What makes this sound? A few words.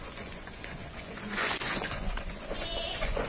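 animal call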